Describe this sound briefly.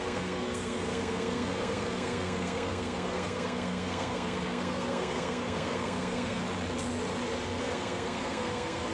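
Loud live noise-rock drone: a heavily distorted band sound of long held notes, with a dense wash of noise and no clear beat.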